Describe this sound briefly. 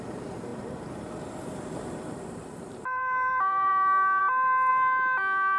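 Steady outdoor noise.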